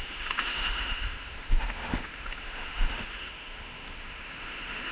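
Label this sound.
waves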